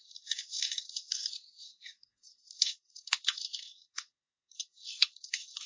celery crunching
me bending and snapping some celery shoots at my desk. slightly edited to remove background noise
foley, crackle, snap, bone, rip, celery, tear, crack, break, crunch